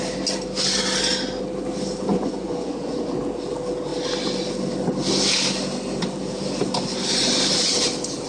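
Steady hum of a van engine idling, heard from inside the cab, with rustling and a few sharp clicks as things are handled.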